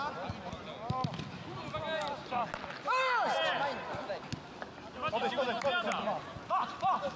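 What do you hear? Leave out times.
Sharp thuds of a football being kicked and players shouting on the pitch.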